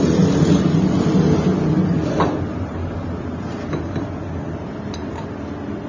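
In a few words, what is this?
lathe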